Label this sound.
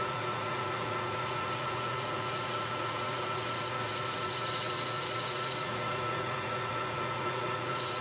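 metal lathe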